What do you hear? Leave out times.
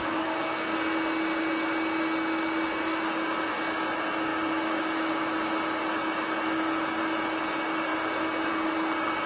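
Hoover Turbomaster upright vacuum cleaner running steadily with a constant motor whine over a rushing air noise as it is pushed across the floor.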